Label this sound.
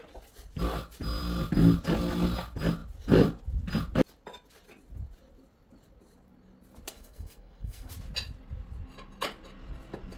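human voice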